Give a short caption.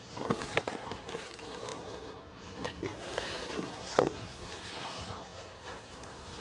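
Metal shackle and tow strap being handled at a dock cleat.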